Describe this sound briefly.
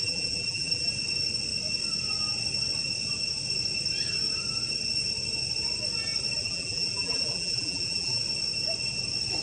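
Steady, high-pitched drone of insects in the trees, unbroken, over a low rumble, with a few faint chirps.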